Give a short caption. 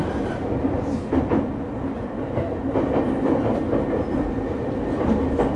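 Running sound heard inside the motor car of a JR East 209 series 0 EMU: wheel-and-rail noise with scattered rail-joint clicks.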